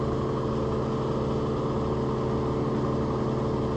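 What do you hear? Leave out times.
An engine running steadily at one constant speed.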